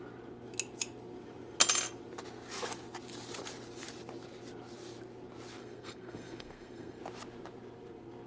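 A small cardboard shipping box being handled on a wooden table. Two light clicks, then about two seconds in a sharp metallic clink that rings briefly, followed by a few seconds of soft cardboard rustling and scraping.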